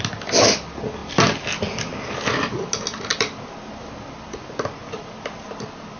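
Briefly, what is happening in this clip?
Plastic Lego bricks being handled and pressed together, clicking as plates snap onto the chassis. The clicks come in irregular clusters with short quiet gaps.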